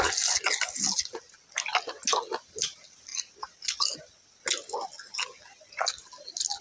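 Close-miked eating with the fingers: wet squelching as the hand works rice into curry gravy, then open-mouthed chewing with scattered sharp wet smacks and clicks.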